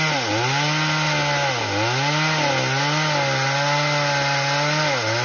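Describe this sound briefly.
STIHL MS381 two-stroke chainsaw cutting through a fallen sengon log, its engine pitch repeatedly dipping under load and recovering.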